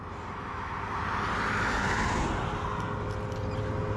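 A vehicle passes on the road: its engine and tyre noise swells to a peak about two seconds in and then eases off, over a steady low hum.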